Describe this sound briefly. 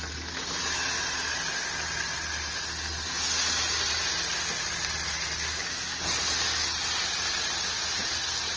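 Seasoned salmon fillets sizzling on a hot griddle pan, frying in oil.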